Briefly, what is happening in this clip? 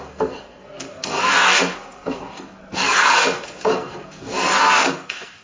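Small hand plane taking shavings from a thin cypress strip.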